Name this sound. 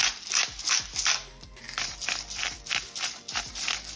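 spice grinder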